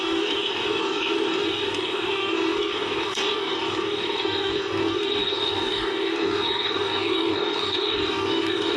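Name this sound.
film projector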